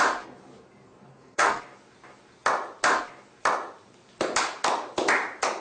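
A slow clap by a small group: single hand claps about a second and a half apart at first, speeding up and thickening into quicker overlapping claps as more hands join in.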